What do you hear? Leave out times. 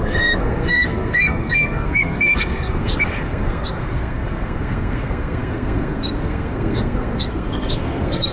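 Bald eagle calling.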